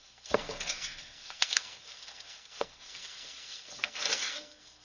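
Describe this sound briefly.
Irregular clinks and knocks of sheet-metal grill parts being handled, with crinkling of plastic packaging.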